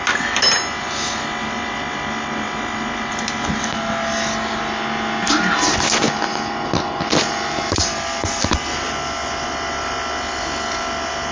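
Steady electrical hum with several faint fixed tones, broken by a cluster of sharp clicks and knocks about five and a half to eight and a half seconds in, as of equipment being handled.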